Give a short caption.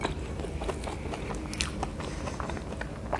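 Close-miked eating of French fries dipped in mayonnaise: biting and chewing with scattered soft crunches and mouth clicks.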